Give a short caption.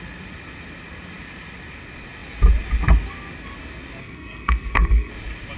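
Wind buffeting the microphone of a camera on a moving bicycle's handlebar.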